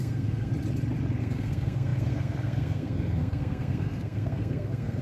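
Steady low rumble of motor traffic, motorcycle and car engines running on a busy street.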